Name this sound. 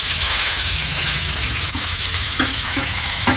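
frying pan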